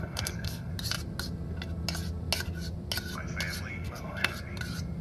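A spoon clinking and scraping against a cooking pot as food is scooped out, an irregular run of sharp clicks with some squeaky scrapes, over a steady low hum.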